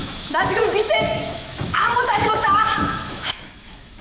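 A voice from the episode's soundtrack, speaking in short pitched phrases over a steady hiss. The hiss cuts off suddenly about three and a half seconds in.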